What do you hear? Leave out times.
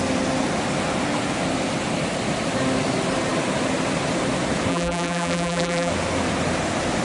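Mountain river rapids rushing over a boulder-strewn bed: a steady, even roar of white water.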